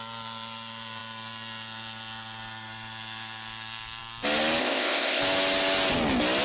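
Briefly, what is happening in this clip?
Several engines in turn. First a small engine runs at a steady pitch.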